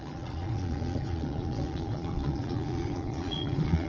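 A faint, steady low hum of room tone with a few faint held tones and no distinct event.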